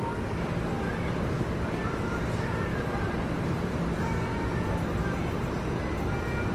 This recording was taken in the heart of the Trenton Transit Center on a balmy Friday evening.
Trenton, NJ, USA, 18 October 2013